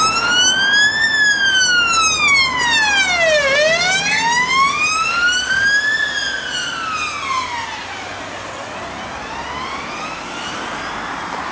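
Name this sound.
police siren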